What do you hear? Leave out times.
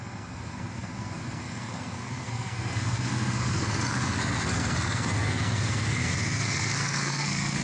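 Motorcycle engines running as bikes ride by.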